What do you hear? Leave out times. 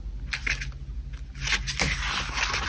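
Paper handling: pages of thin Traveler's Notebook passport-size refills flipped and rustled.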